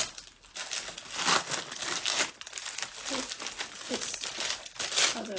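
Paper wrapping being torn and crumpled by hand as a small present is unwrapped, in irregular rustling bursts, loudest at the start and again near the end.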